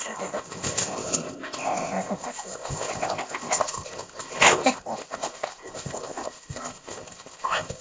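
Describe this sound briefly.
A flock of hens clucking in short, irregular calls, with scattered sharp clicks, a few of them loud.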